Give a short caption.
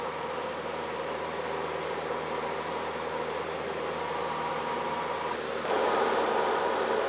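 Steady drone of a single-engine light propeller plane's engine and propeller, heard inside the cabin in flight.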